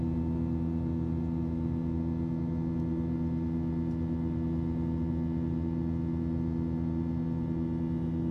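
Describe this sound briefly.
Cabin noise inside a Boeing 737-800 climbing after takeoff: the CFM56-7B turbofan engines' steady hum, with several held tones, over a constant rush of airflow.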